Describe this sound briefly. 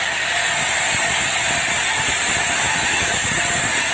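Sawmill band saw cutting through a large red meranti log, with a dense rushing noise of the blade in the wood.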